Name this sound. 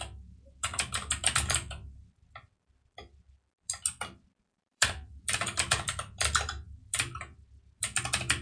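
keyboard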